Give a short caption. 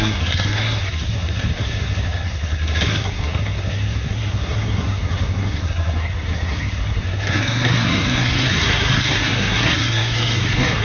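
Quad (ATV) engine running steadily at low revs while riding over rough ground, with a rushing noise that swells several times over the engine.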